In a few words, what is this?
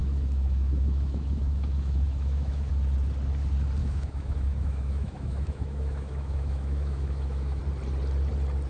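boat engine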